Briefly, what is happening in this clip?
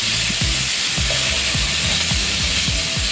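Marinated beef cubes sizzling in hot oil with minced garlic in a nonstick frying pan, stirred with a spatula, with a few light clicks of the spatula on the pan.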